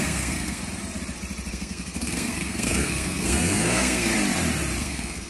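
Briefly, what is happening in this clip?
Bajaj Pulsar single-cylinder motorcycle engines idling and being blipped repeatedly, heard through the exhaust in two separate recordings joined by a cut.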